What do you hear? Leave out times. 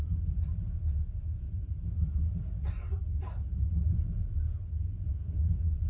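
Steady low rumble of a passenger train running along the track, heard from inside the carriage.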